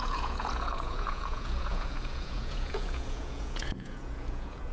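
A drink poured from a can into a glass mug, splashing and trickling for about two seconds and then fading. A single sharp click comes about four seconds in, over a steady low hum.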